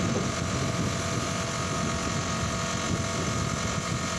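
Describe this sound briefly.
Gravity-feed paint spray gun spraying paint, a steady hiss of compressed air, with an air compressor running steadily underneath.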